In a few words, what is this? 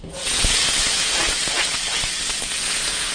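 frying food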